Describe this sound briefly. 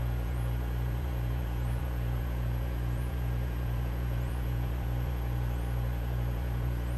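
Steady low drone of a Stinson 108-3's six-cylinder Franklin 165 engine at approach power, heard through the cockpit audio feed together with electrical hum and a faint hiss, with a slow, even throb.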